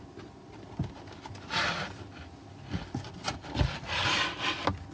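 A board book being shifted and handled on a wooden tabletop: two brief rubbing, sliding swishes with a few soft knocks.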